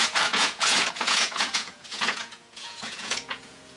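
Scissors cutting through tough packaging in quick repeated snips, about four or five a second, stopping about two seconds in. The cutting is hard going.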